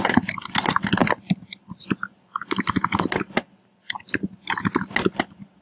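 Typing on a computer keyboard: quick runs of keystrokes in three spells, with short pauses between them.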